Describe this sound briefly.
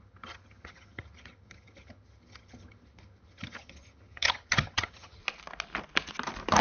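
Plastic blister pack of a chocolate snack crinkling and crackling as its printed backing sheet is picked loose and peeled off by hand.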